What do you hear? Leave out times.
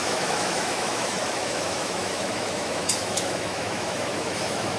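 1988 Bobst folder-gluer running at production speed: a steady mechanical noise from its belts and rollers.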